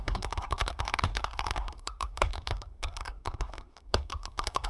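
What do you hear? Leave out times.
Fast, continuous typing on a Razer Huntsman Tournament Edition keyboard with linear optical switches.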